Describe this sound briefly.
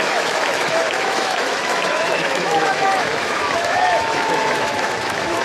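A tennis rally.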